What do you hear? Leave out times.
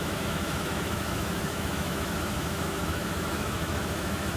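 PET preform injection moulding machine running a cycle with a 32-cavity preform mould, with a steady hum throughout.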